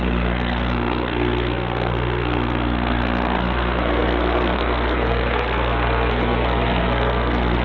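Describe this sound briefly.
Onboard audio of a Skywalker FPV plane.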